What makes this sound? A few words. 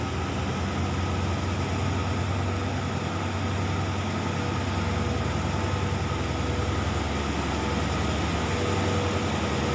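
train horn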